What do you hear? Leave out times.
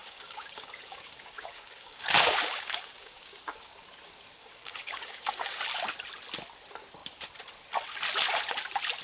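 Small rocky forest stream trickling, with repeated bursts of splashing from hands and feet working in the shallow water.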